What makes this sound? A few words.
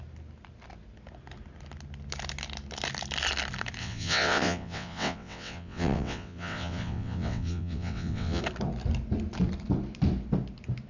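foil wrapper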